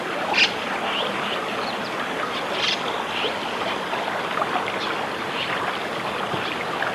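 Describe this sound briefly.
Steady rush of a flowing stream.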